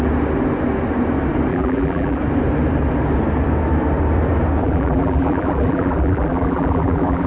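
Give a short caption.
Steady jet aircraft noise on an airport apron.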